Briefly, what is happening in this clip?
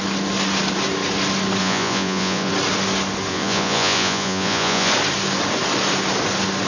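Motorboat engine running steadily at speed, with the rush of water from the wake and wind on the microphone.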